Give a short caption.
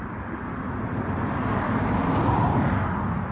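A vehicle passing by.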